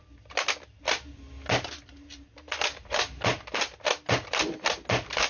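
Nerf Rival Takedown pump-action blaster, fitted with an upgraded spring, being primed and fired at speed: a quick irregular run of sharp plastic clacks and snaps from the pump stroke and shots, many in close pairs.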